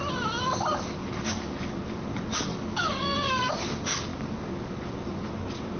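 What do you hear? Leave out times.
Small dog crying and whining in a wire crate, in long, wavering, high cries that sound like a human baby.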